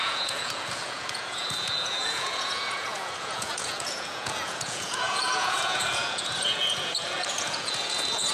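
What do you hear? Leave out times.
Indoor volleyball rally in a large, echoing hall: the ball being hit, sneakers squeaking on the sport court, and players calling out, over a steady hubbub of voices from the surrounding courts.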